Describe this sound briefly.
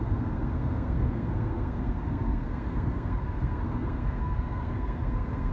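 A 2012 Nissan Sentra 2.0 heard from inside the cabin as it accelerates from about 40 to 65 mph: steady road and engine rumble, with a faint whine that rises slowly in pitch.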